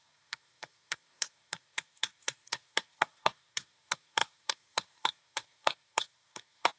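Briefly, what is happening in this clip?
Large knife cutting leek and green chillies on a wooden chopping block.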